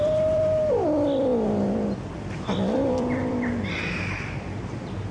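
Cat yowling during mating: one long yowl that rises, holds high, then slides down, followed a second later by a shorter, lower yowl.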